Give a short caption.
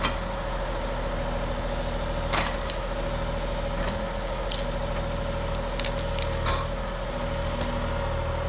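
Cat 303.5 mini excavator working a root rake: diesel engine and hydraulics running steadily, with occasional knocks.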